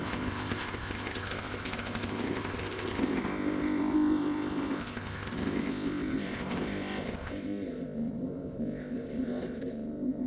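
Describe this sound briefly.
Dual-sport motorcycle engine running under changing throttle, its pitch rising and falling.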